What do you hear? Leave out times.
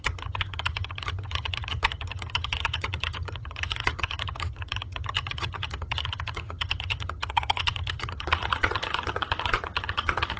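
Fast typing on a Groovestone GS104 mechanical keyboard with cream switches, PBT keycaps and a plastic-wrap-modded hot-swap PCB.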